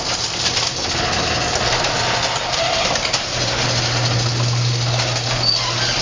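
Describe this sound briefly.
Garage door rolling shut.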